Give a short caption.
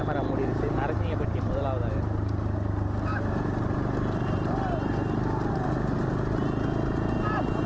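A pack of motorcycle engines running steadily close behind a racing bullock cart.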